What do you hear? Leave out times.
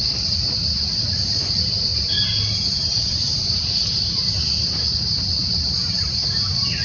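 Insects droning steadily in one continuous high-pitched band, with scattered short chirps over it and a low steady rumble underneath.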